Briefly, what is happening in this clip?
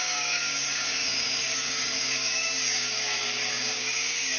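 Angle grinder with a cut-off disc cutting relief cuts into a steel knife blank: a grinding hiss over the motor's whine, which drops in pitch each time the disc bites and picks up again between cuts.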